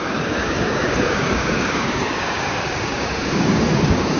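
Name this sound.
ocean waves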